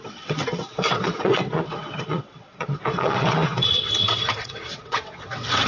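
Irregular light clicks and knocks, with a low steady hum coming in about halfway.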